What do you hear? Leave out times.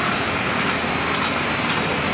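Snack food production line machinery running: a loud, steady roar with a constant high-pitched whine.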